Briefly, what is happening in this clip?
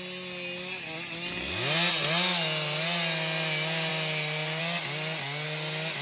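Stihl MS 881 two-stroke chainsaw cutting through a thick log, its engine pitch sagging and recovering repeatedly as the chain works in the wood.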